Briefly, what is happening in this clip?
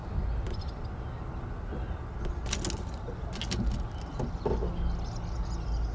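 Steady low wind rumble on the microphone over open water.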